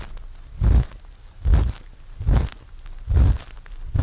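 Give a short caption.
ASMR head-patting sound.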